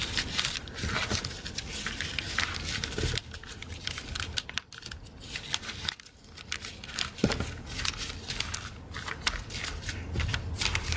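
Sheets of origami paper rustling and crinkling as the flaps of a square paper box are folded inward by hand and pressed along their creases, with many small crisp crackles and a quieter stretch around the middle.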